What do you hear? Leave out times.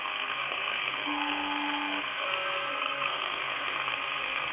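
HF receiver hiss from an R-390A with a CV157 single-sideband adaptor tuned to an aeronautical HF channel.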